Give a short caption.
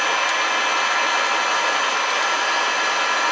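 Harrison M250 metal lathe spinning up and running steadily while machining and drilling a knurled metal knob.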